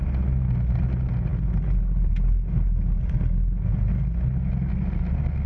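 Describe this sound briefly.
Quad ATV engine running at low speed on a rough climb, its pitch shifting up and down as the throttle changes, with ride noise over it.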